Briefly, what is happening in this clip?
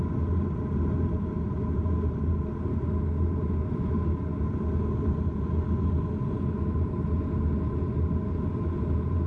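Gas furnace running with a loud, steady rumble as its burners light and burn.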